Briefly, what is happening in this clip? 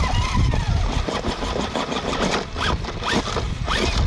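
Electric drivetrain of an Axial SCX10 III RC rock crawler whining in short bursts, its pitch rising and falling as the throttle is worked on a rock climb.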